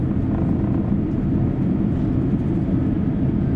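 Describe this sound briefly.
Steady cabin noise inside an Airbus A350 taxiing with its Rolls-Royce Trent XWB engines at idle: a constant low rumble and hum with no change in level.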